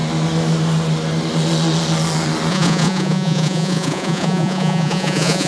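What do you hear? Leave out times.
Street-class diesel pickup truck engine at a truck pull.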